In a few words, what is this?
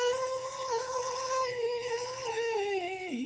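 voice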